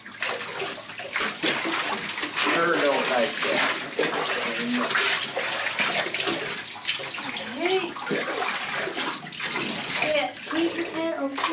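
Water splashing and sloshing in a bathtub as a dog is washed and rinsed by hand, with frequent small irregular splashes.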